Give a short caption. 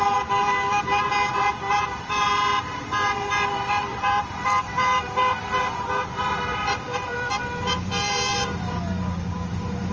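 Many vehicle horns honking at once, held and overlapping, over the rumble of traffic.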